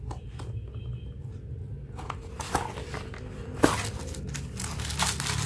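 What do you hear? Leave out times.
Cardboard shipping box being cut open and unpacked: a few light scissor snips and taps.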